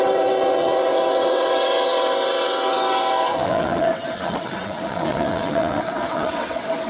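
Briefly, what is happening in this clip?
Diesel freight locomotive sounding its horn.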